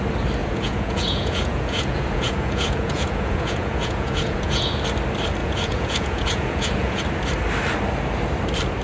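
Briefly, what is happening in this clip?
Blade tip of a folding multi-tool scratching lettering into the black finish of a javelin shaft.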